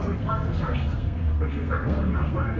Silverstone Circuit, Towcester, UK - british motorcycle grand prix 2019 ... moto two ... fp1 contd ...
british motorcycle grand prix 2019 ... moto two ... fp1 contd ... some commentary ... lavalier mics clipped to bag ... background noise... the disco from the entertainment area ...
East Midlands, England, UK